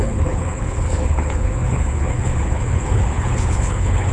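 Steady low outdoor rumble, with a thin, steady high drone above it like insects calling.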